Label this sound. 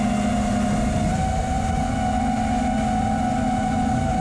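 drone motors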